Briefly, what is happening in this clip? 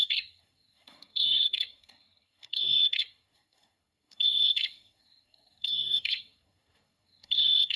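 Red-headed tailorbird (prenjak kepala merah) singing.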